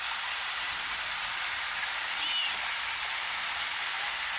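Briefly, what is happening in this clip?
Outdoor bush ambience from a wildlife camera's microphone: a steady hiss.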